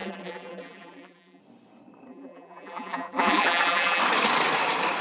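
Radio-controlled toy truck's small electric motor whining and its wheels running on a wooden floor. The sound fades over the first couple of seconds, then starts again loud and steady about three and a half seconds in.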